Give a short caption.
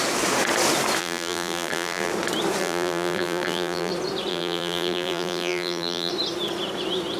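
Many bumblebees humming steadily while foraging on linden blossom.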